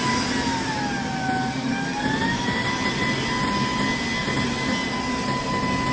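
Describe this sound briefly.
A small electric motor running with a high whine over a rush of air.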